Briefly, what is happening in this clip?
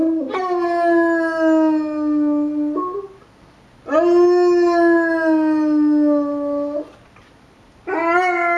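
Basset hound howling.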